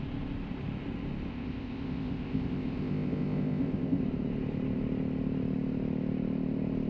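Vespa Sprint S scooter's single-cylinder engine running at a steady cruise, with road and wind rumble.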